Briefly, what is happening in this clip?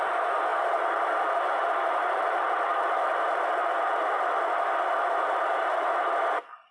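Steady FM receiver hiss from a TYT TH-9800 transceiver's speaker on the 2 m ISS downlink: the squelch is open on a carrier-less channel between the astronaut's transmissions.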